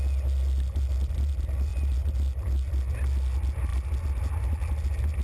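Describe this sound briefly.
Loud, steady low rumble of a bicycle rolling over paving, carried through a handlebar-mounted GoPro Hero 2 camera mount into the camera's microphone.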